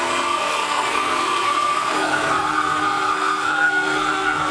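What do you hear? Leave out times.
Alligator HD260LR horizontal metal-cutting bandsaw running, its blade cutting through a 203 mm beam with a steady whine of several tones.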